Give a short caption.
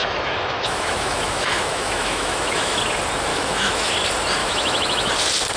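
Outdoor ambience among bushes: a steady soft hiss with faint insect trills and a few light snaps.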